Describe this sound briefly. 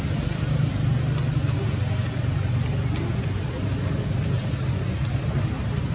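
Steady low outdoor rumble, with faint high ticks scattered through it.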